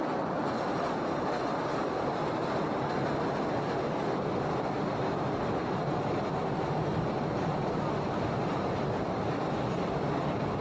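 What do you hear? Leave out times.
Postojna Cave's open-carriage tourist train running through the cave: a steady noise of the wheels and cars on the rails, with no breaks.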